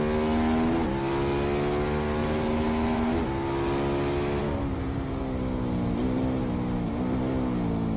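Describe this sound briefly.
KTM 1190 Adventure's V-twin engine with Arrow headers, ridden hard around a track. The revs climb and fall over and over as it accelerates through the gears and slows for corners, with a brief break in the pitch at each gearshift.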